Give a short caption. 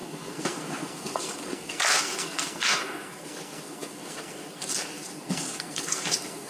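Footsteps of someone walking at an irregular pace.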